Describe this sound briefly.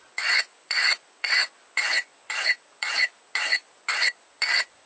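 Steel cold chisel being stroked on a sharpening stone.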